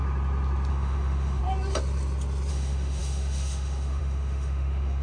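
A steady low rumble that neither rises nor falls, with a brief snatch of voice about one and a half seconds in that ends in a sharp click.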